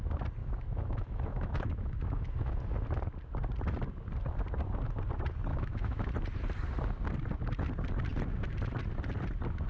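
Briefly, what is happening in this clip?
Heavy wind buffeting the microphone of a moving motor scooter: a loud, steady rumble with frequent crackles that buries any engine sound.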